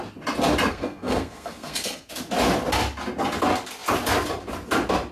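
Kitchen handling noise from someone rummaging off to the side: a quick, irregular run of knocks, clatters and rustles that stops about a second before the end, with one last click.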